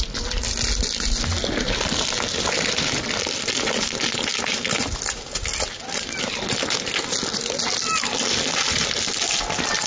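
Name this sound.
rooster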